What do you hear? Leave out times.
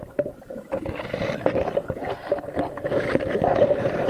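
Muffled underwater sound heard through a submerged camera: water gurgling and sloshing around it in uneven swells, with scattered knocks and a faint steady hum underneath.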